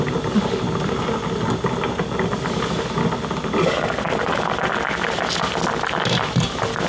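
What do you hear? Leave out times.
Pot of radish chunks boiling in rice-rinsing water at medium heat, the radish being parboiled until just tender.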